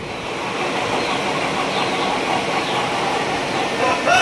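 Steady rushing background noise with faint bird chirps, then a rooster starts crowing about four seconds in, loud and clear over the rush.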